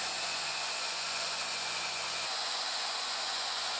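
Circular saw running steadily as it cuts through a sheet of plywood, its tone shifting slightly about two and a half seconds in.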